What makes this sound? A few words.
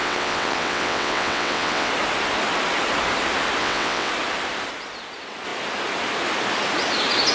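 ambient noise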